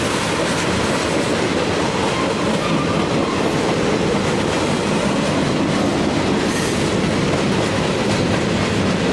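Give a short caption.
Freight cars (tank cars, boxcars and covered hoppers) rolling steadily past close by: a continuous loud rumble and clatter of steel wheels on the rails, with clicks as the wheels cross rail joints.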